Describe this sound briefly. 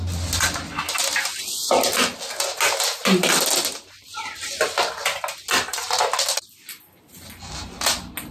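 A tangled string of Christmas fairy lights being shaken and pulled apart.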